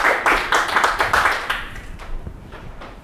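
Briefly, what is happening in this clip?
Audience applauding, a dense patter of many hands clapping that sets in at once.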